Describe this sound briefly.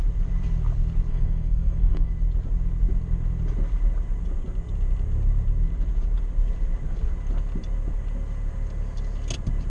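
Suzuki 4x4's engine running at low speed on a rough off-road track, heard from inside the cabin as a steady low drone and rumble.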